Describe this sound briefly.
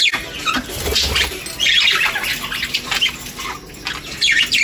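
Budgerigars chirping and squawking in short, scattered calls while they feed.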